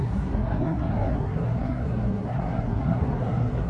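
Steady low rumble of store background noise, with a faint steady hum above it.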